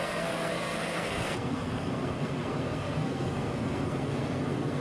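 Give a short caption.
Claas Xerion 4000 tractor's engine running steadily as it pushes chopped maize silage up the clamp with its front blade, with a steady whine over the engine note.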